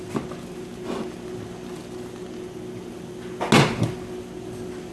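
A metal frying pan knocking once, sharply, against the cooktop about three and a half seconds in, with a couple of light clicks before it, over a steady low hum.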